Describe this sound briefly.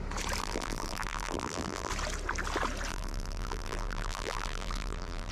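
Water splashing and trickling.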